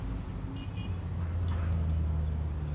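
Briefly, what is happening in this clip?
Road traffic going by.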